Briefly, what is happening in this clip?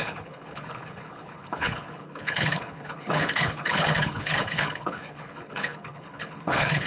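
Heritage train rolling slowly along the track.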